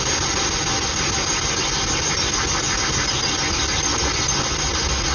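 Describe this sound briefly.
Steady, loud hiss of noise that runs on without a break and with no voice in it.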